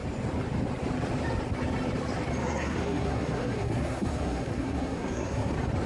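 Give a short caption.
Steady rumble of busy city road traffic, a continuous wash of engine and tyre noise, with a few faint short high tones now and then.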